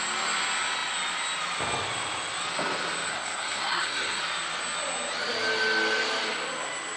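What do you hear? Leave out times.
Small brushless electric motor and propeller of an indoor F3P aerobatic model plane in flight, a whine that rises and falls in pitch with the throttle.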